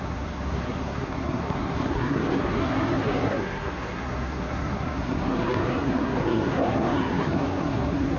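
Diesel rail motor 621-721 approaching, its engine drone slowly growing louder, with a few faint bird chirps over it.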